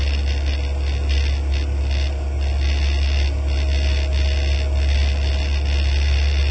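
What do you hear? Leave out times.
Cessna 152's four-cylinder Lycoming engine and propeller in flight, heard inside the cabin as a loud, steady low drone with a faint steady whine above it.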